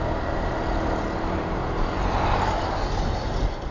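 Riding a motorcycle: a steady rumble of wind and engine, with a louder rushing swell about two and a half seconds in.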